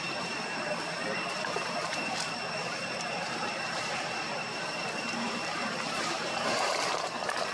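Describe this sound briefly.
Outdoor forest ambience with a steady high-pitched insect drone, broken by scattered short, louder sounds.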